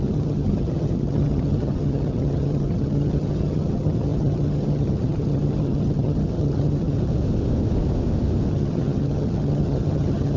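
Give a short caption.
Nieuport 23 C-1 biplane's engine and propeller running at full take-off power, heard from the open cockpit through the take-off run and lift-off. The noise is loud and steady throughout.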